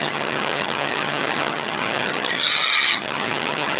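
Rushing shallow river water, steady throughout. A live, freshly caught wild boar lets out one high squeal lasting under a second, about two and a half seconds in.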